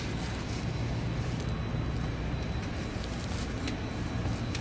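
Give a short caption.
Steady low machine rumble with a constant hum, like a running engine.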